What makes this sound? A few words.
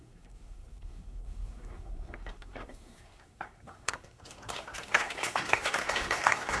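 applause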